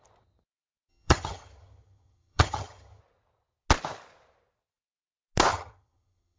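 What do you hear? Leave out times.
.38 revolver gunshots.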